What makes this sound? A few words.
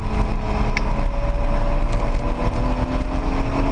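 car engine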